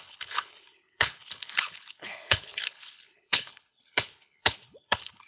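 A blade chopping into a coconut to open it: about a dozen sharp chops, roughly two a second.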